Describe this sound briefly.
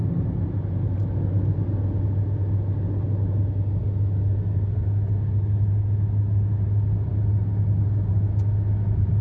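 Steady engine and tyre drone heard from inside a car moving at highway speed.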